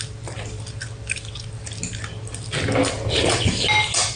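A baby chewing and gumming food held to its mouth with its hands. The wet mouth and lip smacks come faint and scattered, and grow denser and louder about two and a half to three and a half seconds in.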